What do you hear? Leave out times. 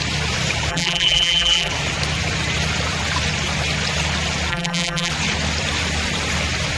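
Floodwater rushing steadily across a road surface, a continuous pouring, streaming wash.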